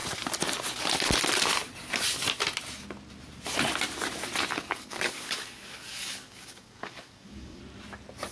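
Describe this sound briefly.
Paper mail envelope being torn open by hand.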